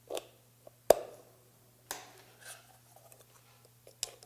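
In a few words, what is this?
pliers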